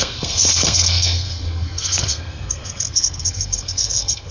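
A few sharp light clicks, then a run of quick faint ticks about a second later, over a low steady hum.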